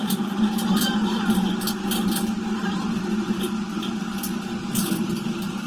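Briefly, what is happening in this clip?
Engine of a borewell drilling rig running steadily, with many irregular sharp clicks and ticks over it.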